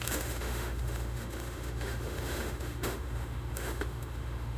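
Clear plastic crinkling as it is pushed into a leather handbag to pad it out, fading after about a second into a few faint rustles and ticks, over a steady low hum.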